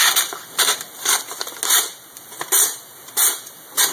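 Hand-made, edge-quenched 1095 carbon-steel knife slicing through a paper advertising flyer, about seven quick cuts in a row, each a short papery rasp. The paper parts easily, the sign of a very sharp edge.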